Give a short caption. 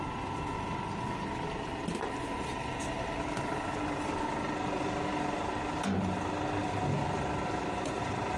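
Citrus peel screw press dewatering machine running with a steady motor and gear hum, broken by a few sharp knocks and scrapes of a steel shovel against the steel peel bin.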